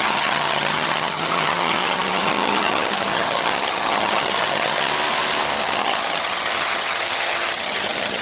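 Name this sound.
motor scooter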